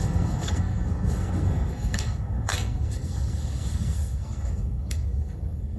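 Light handling and rustling of small objects, with a few sharp clicks, the loudest a little past the middle, over a steady low hum.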